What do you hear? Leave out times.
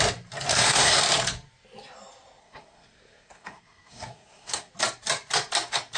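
KH 230 knitting machine being worked by hand.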